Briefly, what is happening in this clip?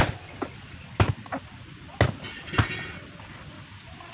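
Bolo knife chopping bamboo shoots on a wooden block: a series of sharp, unevenly spaced chops.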